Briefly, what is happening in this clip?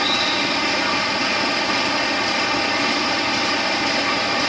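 GE U18C-type CC 201 diesel-electric locomotive idling steadily at standstill, its engine giving an even, many-toned hum.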